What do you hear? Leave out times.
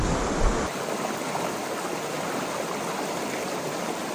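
Shallow rocky creek running over stones: a steady rush of water with frequent short peaks in loudness.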